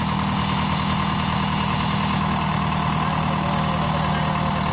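A diesel tractor engine running steadily at a constant speed while its hydraulic tipping trolley is raised to unload soil.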